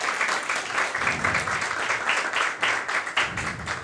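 Audience applauding, many hands clapping at once; the clapping thins out and dies away near the end.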